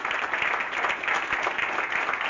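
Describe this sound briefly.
Audience applauding.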